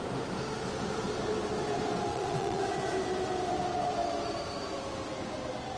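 Hanshin Railway electric train running past the platform: a steady rumble of wheels and motors with a few held whining tones above it that drift slightly in pitch.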